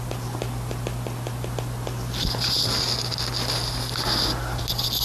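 Stylus writing on a tablet screen: faint, scratchy strokes start about two and a half seconds in and come again near the end. Before that there is only faint, regular ticking, over a steady low hum.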